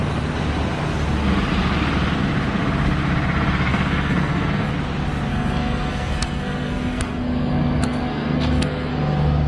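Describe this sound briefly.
Steady low engine rumble of heavy road-construction machinery and street traffic.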